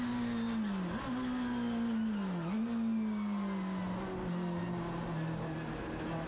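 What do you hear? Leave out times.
BMW 320i Group 5 race car's engine heard from inside the cockpit, driven hard. Its pitch climbs under full throttle, drops sharply at several quick upshifts and sweeps down and back up as the car slows for bends and accelerates out again.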